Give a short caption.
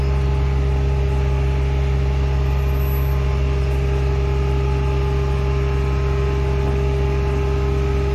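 A bucket truck's diesel engine idling low.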